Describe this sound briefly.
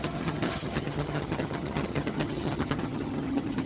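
Motorcycle engine running at cruising speed, its note rising and falling slightly with the throttle, under heavy wind noise on the microphone.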